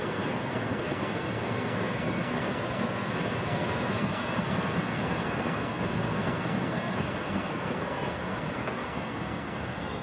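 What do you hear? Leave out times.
Loaded freight flatcars rolling past.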